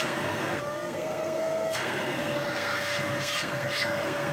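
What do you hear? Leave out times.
Electrolux Super Cyclone vacuum cleaner running after reassembly: a steady motor whine that wavers a little in pitch, with short rushes of air as a hand over the intake is sucked at and pulled away.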